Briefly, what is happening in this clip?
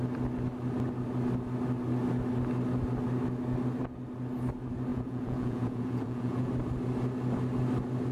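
Ferry's engine running steadily at cruising speed.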